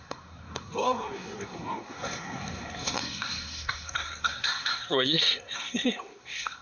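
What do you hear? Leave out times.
Drawn-out, wavering vocal calls.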